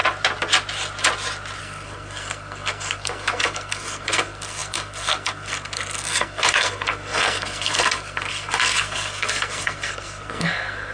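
Scissors snipping through paper, an irregular run of short cuts with paper rustling between them, as small paper labels are cut out by hand.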